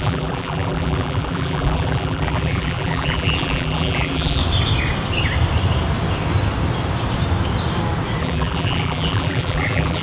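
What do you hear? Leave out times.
Forest birdsong: many small birds chirping and twittering at a high pitch throughout.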